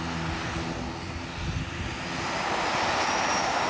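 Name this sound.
turboprop airliner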